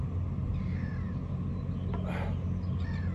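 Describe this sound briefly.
Birds chirping and calling in short, scattered bursts, one a quick trill, over a steady low hum.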